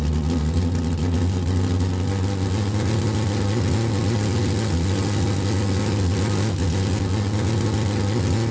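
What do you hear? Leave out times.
Alcohol pulse combustion in a glass jar with a small hole in the lid: a steady, loud, low-pitched hum with many overtones, made by the flame pulsing in and out of the jar.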